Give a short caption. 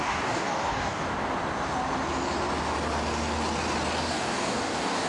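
Steady noise of heavy freeway traffic, trucks and cars passing.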